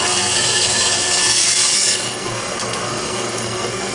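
A bladed trimming tool cutting excess clay from the base of a freshly thrown bowl on a spinning potter's wheel: a hissing scrape that swells to its loudest about one and a half seconds in, then drops away to a faint hiss.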